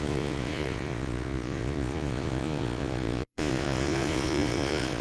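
Steady urban street traffic noise, a continuous low rumble, broken by a split-second gap about three and a half seconds in.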